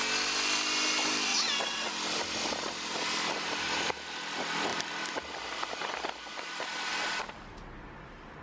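Street traffic and wind noise heard from an open golf cart on the move, with a passing vehicle's engine dropping in pitch about a second in. Near the end the sound cuts to a much quieter, duller room.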